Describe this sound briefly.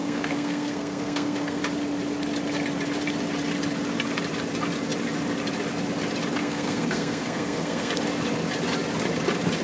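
Fendt tractor pulling a Sumo Trio cultivator with a pneumatic seeder through stubble at work: a steady engine and machinery hum over a continuous rush of soil and straw through the tines and packer roller.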